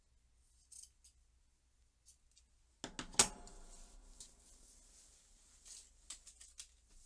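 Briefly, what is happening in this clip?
Tailor's shears snipping through thin white fabric, blades clicking between cuts, with the fabric rustling as it is moved and smoothed.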